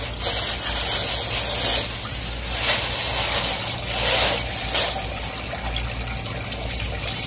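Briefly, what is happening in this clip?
Water running from a garden hose and splashing onto wet concrete.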